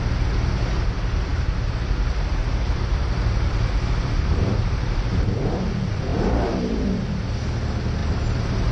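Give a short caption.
Engines running together in a ship's vehicle deck: a steady low rumble.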